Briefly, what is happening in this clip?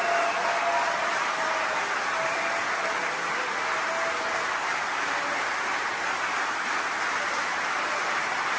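Large concert audience applauding steadily and without letting up, with a few brief calls rising above the clapping.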